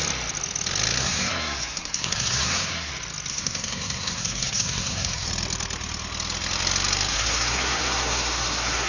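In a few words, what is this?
van engine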